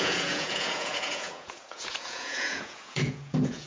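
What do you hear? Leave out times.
Bathtub and shower water running.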